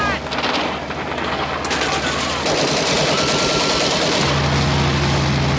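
Scattered gunshots, then a rapid burst of machine-gun fire a little before midway. Near the end it gives way to the steady drone of a propeller aircraft's engines.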